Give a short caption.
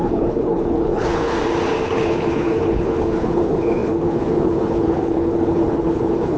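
Tokyu 9020 series electric train running at speed, heard from inside the car.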